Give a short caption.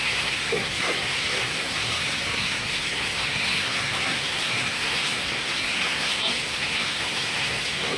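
Heavy rain mixed with hail pelting a concrete courtyard floor: a steady, dense hiss full of small ticks from the stones striking.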